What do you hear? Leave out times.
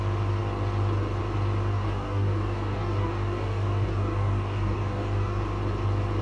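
Bush WMNB712EW washing machine's drain pump running steadily with a deep mains hum, pumping out the rinse water.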